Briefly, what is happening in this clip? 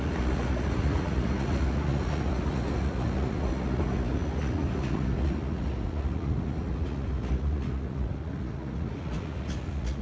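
Vintage New York City Subway train running along an elevated track.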